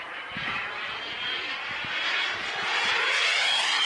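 Small turbine engine of an RC F-16 model jet making a fast pass: a high whine over a rushing roar that grows steadily louder as it approaches. Near the end it peaks and the whine begins to drop in pitch as the jet goes by.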